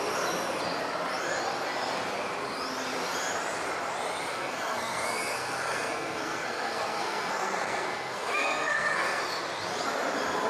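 Several electric RC off-road buggies racing, their motors whining up and down in pitch as they accelerate and brake, over a steady hiss. One gets louder for a moment about eight seconds in.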